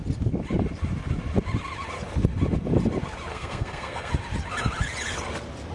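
Radio-controlled rock crawler climbing over sandstone, its electric motor and gears whining faintly as it works. Wind rumbles on the microphone throughout and is the loudest sound.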